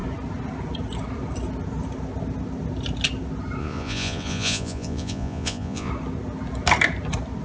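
Small 3D-printed plastic parts being handled and pressed into place: scattered light clicks and scrapes, the sharpest click about five and a half seconds in and a short cluster just after seven, over a low steady hum.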